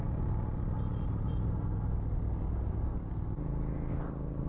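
Royal Enfield Continental GT 650's parallel-twin engine, fitted with a Red Rooster aftermarket exhaust, running steadily under way. About three and a half seconds in, its note changes and goes higher.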